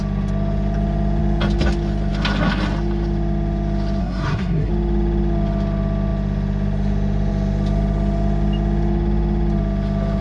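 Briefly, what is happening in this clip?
Yanmar excavator's diesel engine running steadily, heard from inside the cab. Over it the hydraulics whine on and off, a tone that starts and stops many times as the boom and bucket are worked, with a few short knocks of the bucket and gravel.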